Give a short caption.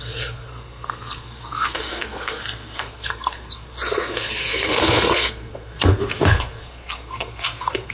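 Close-up slurping and chewing of spicy cold bibim noodles.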